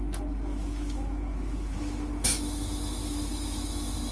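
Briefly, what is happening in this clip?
Steady low running rumble inside a moving train carriage.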